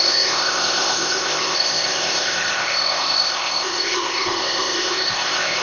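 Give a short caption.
Greenworks Pro 80-volt cordless leaf blower (GBL80300) being run.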